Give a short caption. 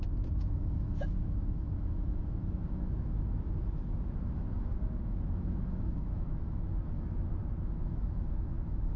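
Steady low rumble of a vehicle's engine and tyres on the road, heard from inside the moving vehicle's cabin.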